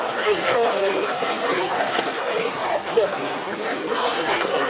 L'Aquila, Piazza Chiarino - 2017-06-08 05-Pzza Chiarino
L'Aquila AQ, Italy